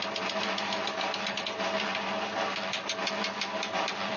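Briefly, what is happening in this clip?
A motor-driven machine running steadily with a fast, even ticking.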